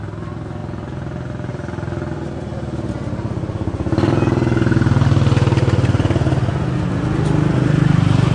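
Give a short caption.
A motorcycle engine running steadily and growing louder.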